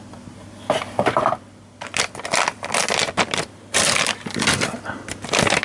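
A small cardboard retail box handled and opened, then a metallised anti-static bag crinkling and rustling in the hands. The crinkles come in irregular bursts, sparse at first and denser from about a third of the way in.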